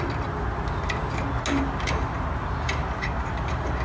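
Scattered light clicks and taps of bolts and a steel stabilizer bracket being handled and fitted under a tractor fender, irregular, a few a second, with one louder click about one and a half seconds in.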